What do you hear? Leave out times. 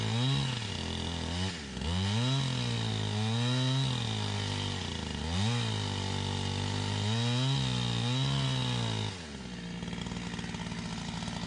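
Chainsaw cutting wood, its pitch repeatedly dipping and recovering as the chain loads up in the cut.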